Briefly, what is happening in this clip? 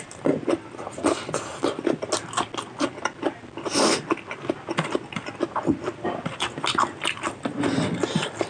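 Close-miked eating sounds of rice and mutton curry eaten by hand: irregular wet chewing, lip smacks and crisp crunches of raw cucumber.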